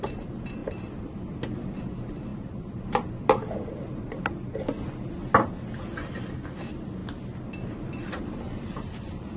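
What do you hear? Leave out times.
Screwdriver clicking against screw heads as the front cover of a circuit breaker is screwed down.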